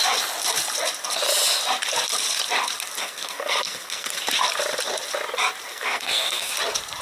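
Two Boerboel dogs play-fighting: irregular short breathy and scuffling sounds from the dogs and their paws on dirt and dry leaves.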